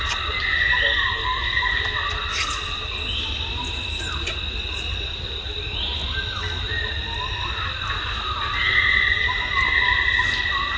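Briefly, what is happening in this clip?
Insects droning outdoors.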